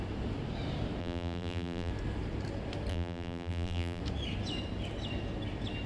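Steady low outdoor rumble with a small bird chirping short high calls, a few early on and a run of them in the second half.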